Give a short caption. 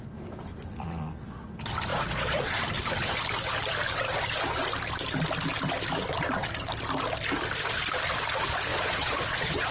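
Pool water splashing and sloshing as a pug paddles with its front legs while held afloat.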